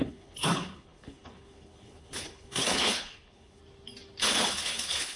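Overhead hand-operated hoist being worked to lift a load, giving about six short bursts of metallic rattling and clicking, the longest about four seconds in.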